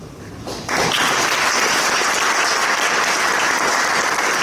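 A roomful of people applauding, breaking out suddenly about a second in and carrying on as steady clapping.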